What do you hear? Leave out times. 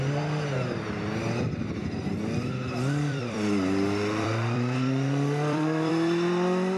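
Race pickup truck engines running hard at racing speed. The pitch dips and climbs as they lift off and get back on the throttle, and it jumps sharply several times at the gear changes.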